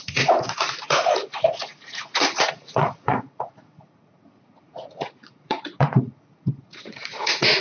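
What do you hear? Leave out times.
Hands opening a hockey card box and its inner tin: a run of short taps, clicks and scrapes of cardboard and metal.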